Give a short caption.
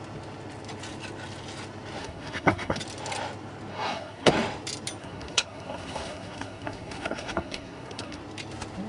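Wheel pizza cutter rolling through a baked pizza's crust, making repeated crunching, clicking and scraping sounds against the plate.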